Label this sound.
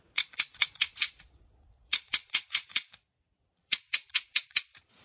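clicker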